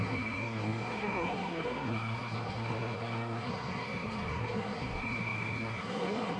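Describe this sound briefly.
Kirby upright vacuum cleaner running while it is pushed over carpet: a steady high motor whine over a low hum.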